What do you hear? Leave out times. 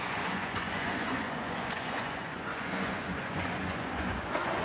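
Ice hockey skates scraping and carving across rink ice, a steady hiss, with now and then a sharp click of sticks or the puck.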